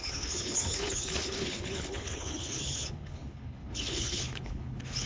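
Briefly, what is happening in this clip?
Small electric motor and gear train of a 1:18 scale RC crawler whining as it drives, crunching over icy snow and dry leaves. The whine stops and starts several times.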